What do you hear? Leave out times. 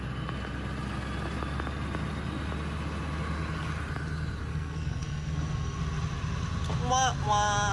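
Ford Super Duty pickup with a 7.3 L Power Stroke turbodiesel V8, heard from inside the cab while driving: a steady engine and road rumble.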